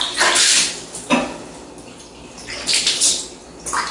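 Water splashing and sloshing in plastic basins as a cat is washed by hand, in several short bursts with quiet gaps between.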